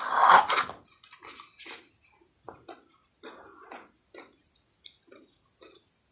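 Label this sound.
chewing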